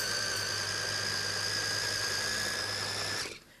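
Ariete Choppi electric mini chopper running: a steady high motor whine with its blades spinning in the bowl. It cuts off about three and a half seconds in.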